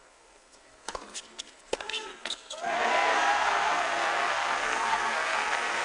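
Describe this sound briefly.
A quick run of about six tennis ball strikes and bounces during a rally.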